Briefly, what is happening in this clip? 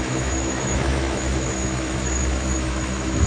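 DJI agricultural spraying drone hovering low, its rotors giving a loud, steady multi-toned drone.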